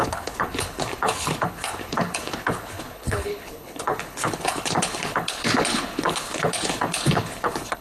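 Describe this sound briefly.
Table tennis rallies: the celluloid ball clicking rapidly back and forth off the rubber bats and the table top. The clicks come in three runs of play, separated by short pauses between points.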